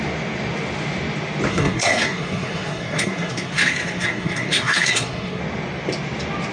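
A handful of sharp clinks and knocks, the loudest about one and a half seconds in and the rest scattered over the next three seconds, over a steady low background hum.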